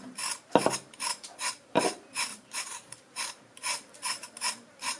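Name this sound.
knife scraping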